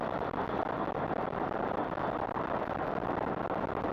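Steady driving noise of a vehicle moving at highway speed, engine and tyre noise mixed, picked up by a dashcam inside the cab.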